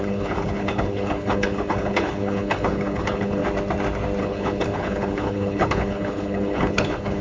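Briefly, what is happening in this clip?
Hoover front-loading washing machine in the first rinse of a cottons cycle: the drum motor hums steadily as the drum tumbles the wet laundry, with water and clothes splashing and clicking inside.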